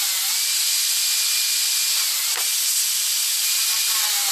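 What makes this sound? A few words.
electric drill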